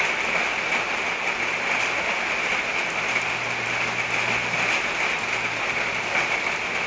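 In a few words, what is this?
rain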